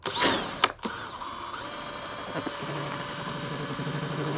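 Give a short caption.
A few light clicks.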